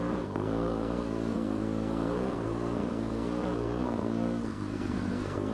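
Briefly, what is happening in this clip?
Yamaha Warrior 350 quad's single-cylinder four-stroke engine running through a custom Rossier exhaust, loud and steady, its pitch rising and falling again and again as the rider throttles up and eases off on a dirt trail.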